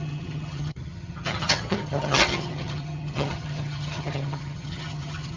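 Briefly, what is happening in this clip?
Mini excavator's diesel engine running steadily while the bucket digs into broken brick rubble, with loud clattering knocks of bricks and debris.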